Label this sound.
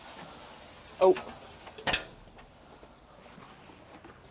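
steam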